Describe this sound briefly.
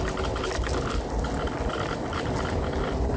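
Tyres crunching over a gravel track, a dense run of small irregular crackles over a low wind rumble on the microphone.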